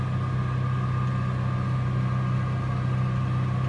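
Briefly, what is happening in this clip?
Tractor engine running at a steady working speed while mowing with a front-mounted mower, heard from inside the cab: a low, even drone with a steady higher whine above it.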